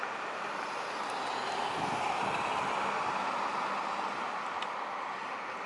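Road traffic going by, a steady rushing noise that swells a little through the middle as a vehicle passes.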